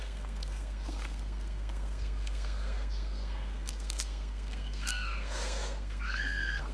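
Raw leafy greens being torn by hand, with scattered crisp clicks and snaps. About four and a half seconds in, an animal calls twice in short notes that rise and fall.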